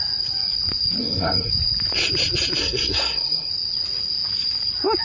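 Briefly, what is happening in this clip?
A steady, high-pitched insect drone, with a few short calls over it.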